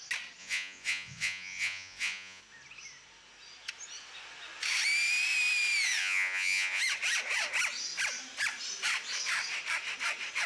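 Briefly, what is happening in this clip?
A lyrebird mimicking man-made sounds, played back from a phone. First comes a run of single camera-shutter clicks.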